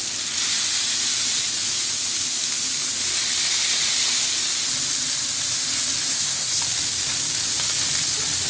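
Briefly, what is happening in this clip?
Food frying with a steady sizzle, over a low steady hum.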